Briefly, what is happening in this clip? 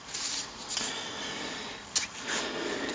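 Short bouts of rubbing and scraping on a cast-iron lathe saddle, broken by light metal clicks and taps, as burrs are worked off its surfaces with a sharpening stone and a steel parallel is drawn across to check for catching.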